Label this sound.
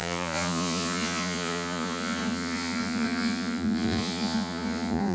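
car engine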